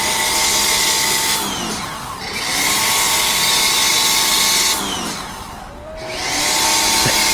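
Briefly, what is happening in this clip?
Pressure washer running a foam cannon: a steady motor-and-pump whine under the hiss of the spray.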